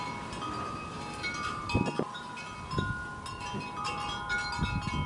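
Wind chimes ringing at irregular moments in the breeze: many overlapping metal tones struck again and again, with low rumbles underneath.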